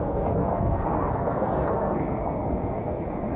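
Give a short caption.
Strong offshore wind blowing across the microphone over sloshing seawater, a steady rushing noise.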